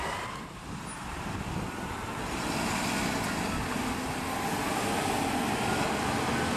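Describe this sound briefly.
Road traffic noise from vehicles passing close by, with engines running and tyres on the road.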